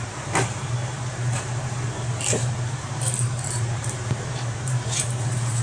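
A few faint, separate clicks and taps of small metal airsoft piston parts and a hex driver being handled as the piston head is screwed on. A steady low hum runs underneath and cuts off at the very end.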